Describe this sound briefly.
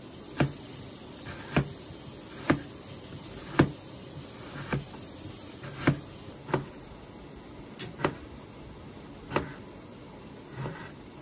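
Chinese cleaver cutting through a raw potato onto a plastic cutting board.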